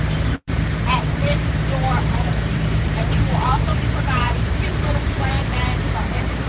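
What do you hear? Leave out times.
Steady low drone of a moving bus, with engine and road noise, under scattered background chatter of passengers.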